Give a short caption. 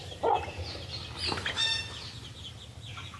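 Backyard chickens pecking at corn and giving scattered short clucks and calls.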